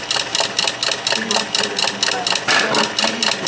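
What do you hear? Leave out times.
Small motorised drive of a Faller HO-scale model sawmill running.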